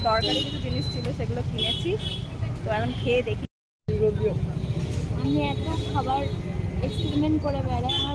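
Talking over steady street and traffic noise, with short high-pitched tones sounding now and then. The sound drops out briefly about three and a half seconds in.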